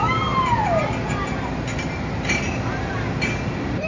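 A single high-pitched wordless call from a young child. It slides up and then down over less than a second, and a fainter short call follows about three seconds in. A couple of light knocks sound between them.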